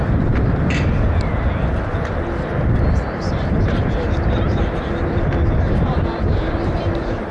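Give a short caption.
Open-air ambience at an athletics track: a steady low rumble that swells and eases, with faint distant voices and no close sound standing out.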